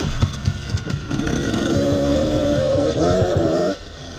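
Husqvarna WRE 125's two-stroke single-cylinder engine running while riding on a dirt track. About two seconds in the engine note climbs and wavers as it pulls, then eases off shortly before the end, with a brief rev near the end.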